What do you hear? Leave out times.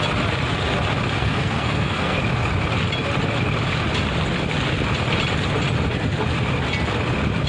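Steady engine and road noise of a moving bus heard from a passenger seat at an open window, strongest in the low end, with no sudden events.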